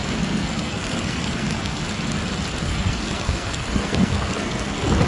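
Steady rain hiss during a thunderstorm. About four and a half seconds in, a low roll of thunder starts to swell.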